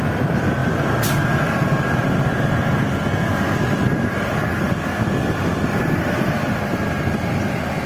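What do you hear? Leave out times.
Hindustan wheel loader's diesel engine running steadily under load as the bucket pushes and spreads loose coal.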